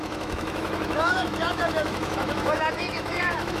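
HMT 2511 two-cylinder diesel tractor engine running steadily with an even chugging pulse, under load as it pulls a fully loaded sugarcane trolley whose wheels are driven through the PTO shaft. People's voices call out over it twice.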